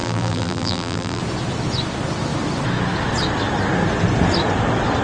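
Outdoor street ambience: a steady low rumble of distant traffic, with a bird giving a short high chirp about once a second.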